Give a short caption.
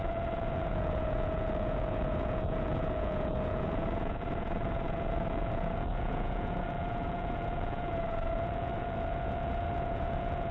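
FPV quadcopter's brushless motors and propellers whining in flight: one steady tone over a rushing noise.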